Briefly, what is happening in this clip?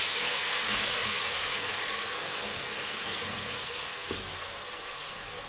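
Hot oil sizzling in an aluminium pressure cooker while a wooden spoon stirs and taps against the pot.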